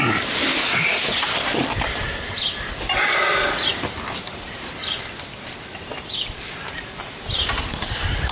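Rustling and scattered light metal clicks and taps as a new front wheel hub bearing assembly is held against the truck's steering knuckle and lined up so its mounting bolts can be started.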